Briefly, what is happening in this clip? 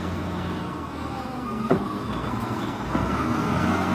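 Diesel engine of a Caterpillar 950F wheel loader working, its revs rising and falling as it scoops and lifts.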